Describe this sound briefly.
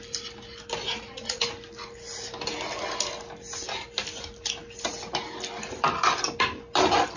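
Metal spoons and forks clinking and scraping against bowls as people eat, in short irregular clicks throughout, over a faint steady hum.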